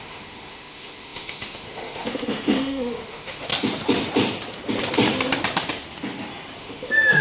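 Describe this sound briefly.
Domestic pigeons cooing as they are hand-fed.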